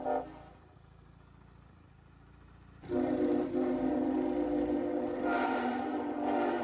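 Nathan Airchime K5LLA five-chime train horn (post-2016 Union Pacific raised-letter version) sounding its chord: a couple of quick short toots right at the start, a pause of a few seconds, then one long sustained blast from a little after two and a half seconds in.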